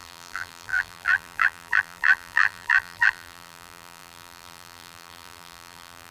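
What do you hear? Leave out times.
Aluminum pot turkey call (Team Enticer Sidekick Aluminum) worked with a striker.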